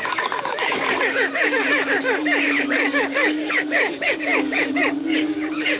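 Greater prairie-chickens calling: a low, steady booming moan from a displaying male under a dense chorus of quick, repeated cackling notes, several a second.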